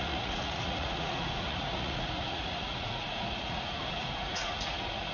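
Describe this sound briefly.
Boeing 777 jet engines running as the airliner rolls along the runway, a loud, steady rush of noise.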